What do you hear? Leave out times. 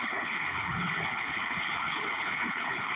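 Audience applauding steadily in a large hall.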